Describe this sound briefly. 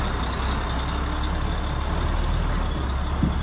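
A toy ambulance siren wails briefly.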